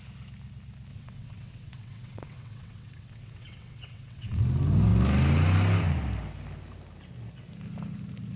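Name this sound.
cow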